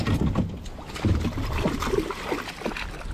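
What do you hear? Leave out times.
Water splashing and sloshing as a hooked pike is netted at the side of a kayak, with several irregular knocks and clunks.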